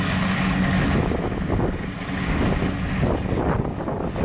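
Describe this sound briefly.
Kubota DC-70 Plus combine harvester running steadily under load as it cuts and threshes rice, its diesel engine humming continuously under the clatter of the machine.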